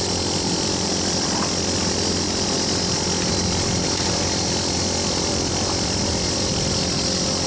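A steady engine drone, an even hum of several tones that holds without change.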